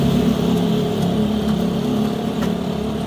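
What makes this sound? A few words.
vehicle engine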